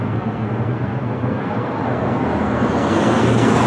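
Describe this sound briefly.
Street traffic with a motor vehicle's engine running steadily.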